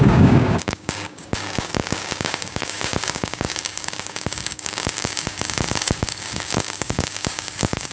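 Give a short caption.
Shielded metal arc (stick) welding with an E6013 electrode on steel plate.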